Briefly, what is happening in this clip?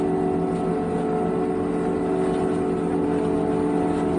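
Energreen ILF S1500 self-propelled boom mower working: its engine and the flail mower head on the arm run with a steady drone while the flail cuts dry roadside brush.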